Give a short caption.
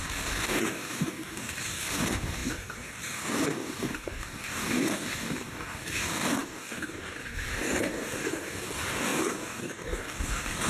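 Shallow muddy water splashing and sloshing as people wade and grope for fish.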